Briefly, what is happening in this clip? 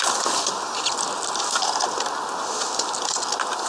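European greenfinches pecking and cracking sunflower seeds from a dried sunflower head: a dense, irregular patter of sharp clicks and taps.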